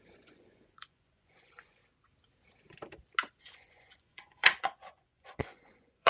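Silicone mold being pulled apart and a cured resin dice tower casting lifted out of it: soft rubbery rustling, then several sharp knocks and taps as the hard resin part and the mold pieces are handled.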